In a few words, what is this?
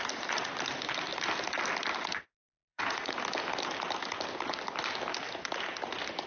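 applause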